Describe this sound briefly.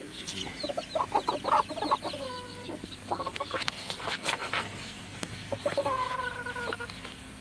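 Chickens clucking.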